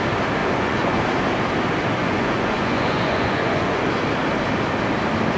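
Steady, even background hiss of a large indoor arena, with no distinct sounds in it.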